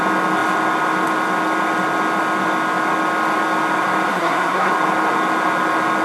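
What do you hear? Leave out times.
Steady electrical hum, like mains hum, with a low hiss underneath and no clear work sounds.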